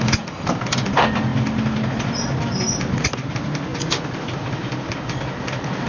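Scattered light clicks and taps of small tools at a jeweler's bench, the loudest about a second in, over a steady low hum.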